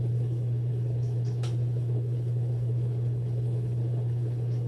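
Electric fan running with a steady low hum. A faint click about one and a half seconds in.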